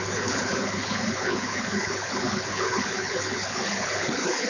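Steady background hiss with a constant low hum, and a single sharp click about four seconds in.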